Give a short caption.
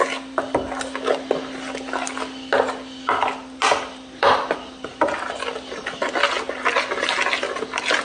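Thick corn batter being stirred in a bowl, the utensil scraping and clicking against the bowl.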